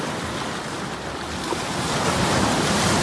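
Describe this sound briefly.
Ocean surf: waves breaking and washing in.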